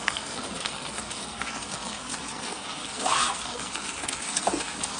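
Spicy chicken dakgalbi simmering in a wok, a steady low sizzle and bubble. A short breathy sound from the eater comes about three seconds in, and a small click near the end.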